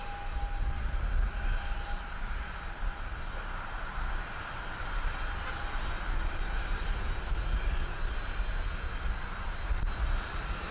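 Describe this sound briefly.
ATR 72 turboprop airliner passing low overhead on approach.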